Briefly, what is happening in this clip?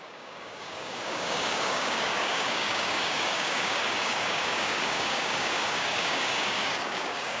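N700A Shinkansen train passing through the station at high speed without stopping.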